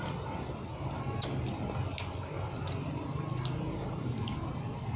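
A person chewing a mouthful of fried egg and instant noodles with the mouth closed, with a few faint clicks scattered through, over a steady low background hum.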